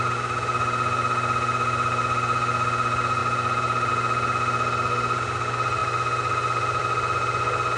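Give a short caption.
Sherline CNC chucker lathe running, its spindle turning the part while a twist drill feeds into it: a steady low hum with a steady high tone over it.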